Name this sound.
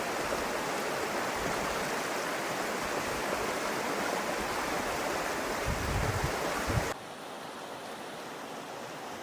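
wind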